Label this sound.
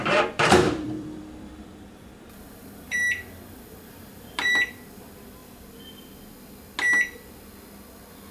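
microwave oven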